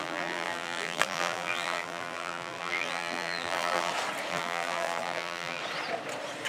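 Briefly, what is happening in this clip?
Electric 4WD off-road RC buggies racing on dirt: thin motor whines rising and falling over a steady hiss of tyres and gravel.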